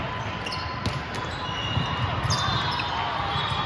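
Volleyballs bouncing and thudding on a gym floor over the steady background noise of a busy gymnasium, with short high squeaks here and there.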